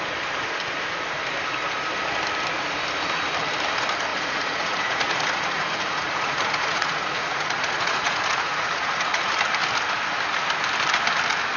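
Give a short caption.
Model railway freight train running past: the locomotives' small electric motors whining faintly over a steady rattle of metal wheels clicking across the track.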